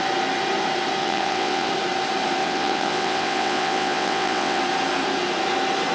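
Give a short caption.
Grizzly G0602 metal lathe running with a steady whine while a drill in the tailstock works into the spinning aluminum part.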